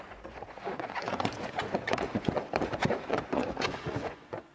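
Inflated latex balloons rubbing and squeaking against each other as a cluster is pressed and settled into the column, in a rapid irregular run of short squeaks.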